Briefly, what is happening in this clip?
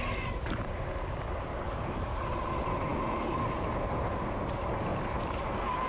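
Steady ride noise from a Super73 ZX electric bike moving in city traffic: wind and road rumble with a constant whining tone.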